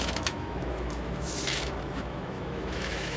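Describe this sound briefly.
Akadama, a granular clay bonsai substrate, being scooped and poured into a plastic pot.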